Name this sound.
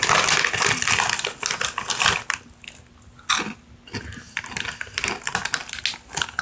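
chewing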